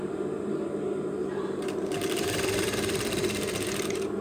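Sewing machine stitching pom-pom trim onto stretchy lace, running steadily, its sound turning sharper and hissier for about two seconds in the middle.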